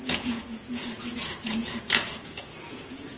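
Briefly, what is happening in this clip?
Soft boiled potato grated on a flat metal hand grater.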